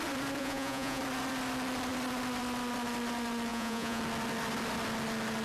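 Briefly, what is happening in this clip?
A 600 cc inline-four sports bike's engine running at road speed, its pitch climbing and easing with the throttle, under heavy wind rush on the microphone.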